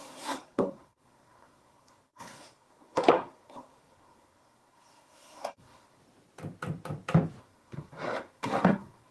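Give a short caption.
Scraping strokes of a putty knife blade run along painter's tape to press and seal its edge against the baseboard, coming in several irregular bursts.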